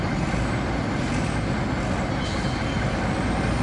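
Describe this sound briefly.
Wheel loader's diesel engine running steadily with a heavy rumble as it carries a bucket of soil and lifts it over a dump truck.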